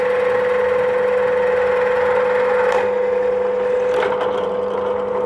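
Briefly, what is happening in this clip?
Bench drill press motor running steadily with a constant hum while a plug cutter bores into a wooden decking board, cutting wooden plugs.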